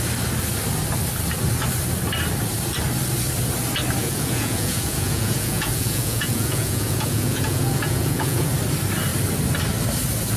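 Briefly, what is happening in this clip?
Noodles, bean sprouts, egg and shrimp sizzling steadily on a large hot flat pan while two metal spatulas toss and scrape them, with frequent short clinks of metal on the pan. A steady low hum runs underneath.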